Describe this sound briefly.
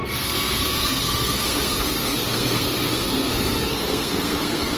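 Electric Euskotren commuter train in an underground station.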